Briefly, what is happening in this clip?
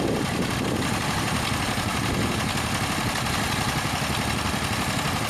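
Vintage stationary engine running.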